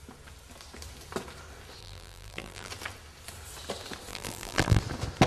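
Footsteps and scuffs on rocky, gravelly ground: scattered crunches and clicks, with a couple of heavier thumps about four and a half seconds in.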